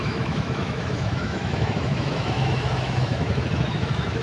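Motorcycle and scooter engines running in slow, crowded traffic, idling close around with a steady low hum.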